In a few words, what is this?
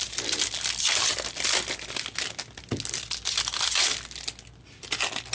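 card pack wrapper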